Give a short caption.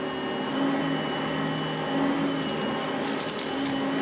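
Oreck upright vacuum cleaner running steadily with a high motor whine that wavers slightly in pitch, while debris on the rug clicks and crackles sharply up through the nozzle again and again.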